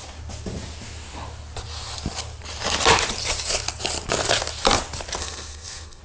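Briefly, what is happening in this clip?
Cardboard shipping box being opened by hand: packing tape tearing and cardboard flaps rustling and scraping, with irregular taps and knocks on the box.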